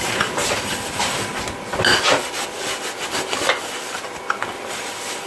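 A frying pan being handled: one sharp clank about two seconds in, followed by a few faint light knocks and rubbing.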